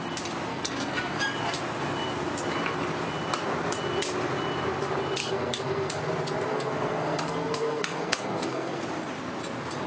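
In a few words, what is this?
hammer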